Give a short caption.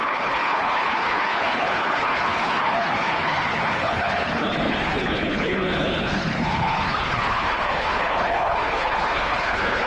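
Arena crowd cheering and shouting, a steady dense wash of many voices at once.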